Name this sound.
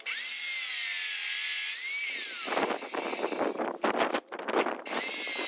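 cut-off saw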